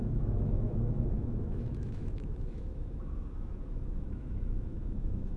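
Steady low rumble, with a few faint ticks about two seconds in.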